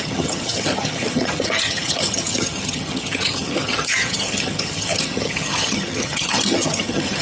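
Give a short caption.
A person biting and chewing barbecue eaten by hand: faint mouth sounds with many short, scattered clicks and crunches.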